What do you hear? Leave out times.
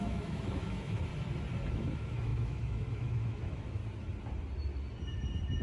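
Tokyo Metro Tozai Line electric train slowing into the station: wheels rumble and a motor whine falls in pitch.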